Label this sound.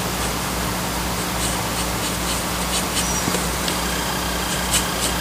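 paintbrush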